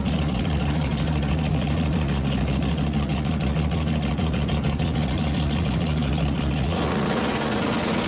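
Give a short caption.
Drag-race engines at the starting line: a loud, choppy low engine note.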